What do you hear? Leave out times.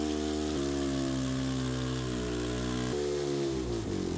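A 250cc single-cylinder dirt-bike engine held at high revs with a rushing hiss over it, its note stepping slightly.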